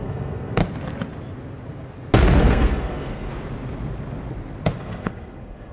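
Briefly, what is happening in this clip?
Fireworks.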